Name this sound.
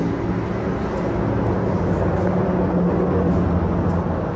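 engine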